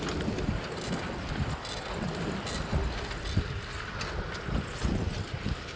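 Wind buffeting the microphone of a camera on a moving bicycle, an uneven low rumble over a steady hiss of passing air and road, with a few light clicks scattered through.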